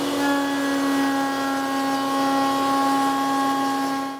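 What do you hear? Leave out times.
Table-mounted router spinning a 1/2-inch up-cut spiral bit and cutting a rabbet in a hardwood frame piece pushed past it along the fence. A steady whine over a hiss.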